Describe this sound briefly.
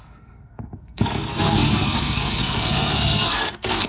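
Power drill boring through a welded-on metal piece inside a truck door to break it off, run in bursts.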